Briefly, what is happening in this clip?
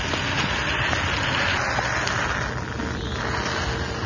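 Battery-powered cardboard toy tractor driving over sandy soil, its small motor running and its tiller attachment dragging through the dirt. The result is a steady rushing noise.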